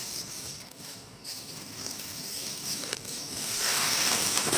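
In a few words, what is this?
plastic wrapping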